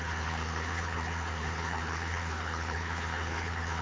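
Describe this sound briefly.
Tractor's Perkins diesel engine running steadily under load while pulling a plough.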